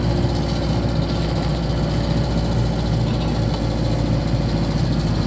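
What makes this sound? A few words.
van engine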